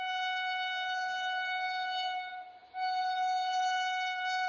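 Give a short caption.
WAG9 electric locomotive's horn sounding three long blasts as it approaches at speed. During the last blast the pitch drops as the locomotive passes, and the rushing noise of the passing train builds up under it.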